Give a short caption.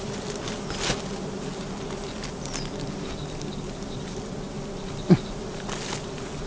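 A colony of wild honey bees buzzing steadily around their exposed nest on a branch.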